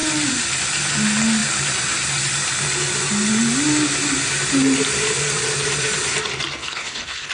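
Tap water running steadily into a sink, cutting off about six seconds in and leaving the quick scrubbing strokes of a manual toothbrush on teeth with braces.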